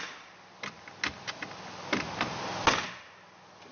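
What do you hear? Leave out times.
Pneumatic nail gun driving nails through OSB wall sheathing into the framing.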